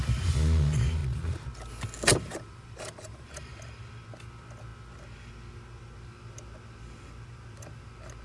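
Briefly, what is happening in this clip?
Hands working the clutch pedal assembly to refit a compressed clutch spring.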